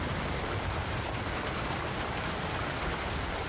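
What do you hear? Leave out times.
Steady rain falling on the leaves of banana plants and maize, a constant hiss.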